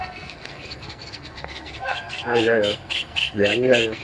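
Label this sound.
kingfisher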